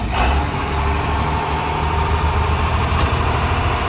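Diesel engine of a medium-duty service truck running at a steady idle, a loud, even low rumble, with a single brief click about three seconds in.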